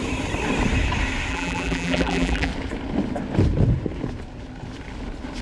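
Mountain bike rolling along a sandy dirt trail: tyre noise with rattling clicks from the bike, and a heavy low thump about three and a half seconds in.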